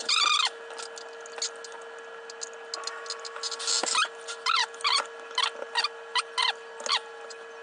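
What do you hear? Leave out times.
Hot glue gun squeaking in irregular bursts of short squeaks as the trigger is squeezed and the glue stick is pushed through, over a steady background hum.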